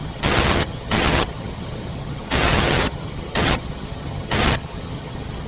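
Television static: a steady hiss broken by five short, louder bursts of static in the first five seconds.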